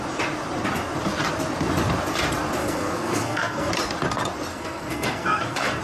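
Steady factory machinery running, with several sharp metallic clanks and knocks as steel tyre-mould plates are handled on a steel press table.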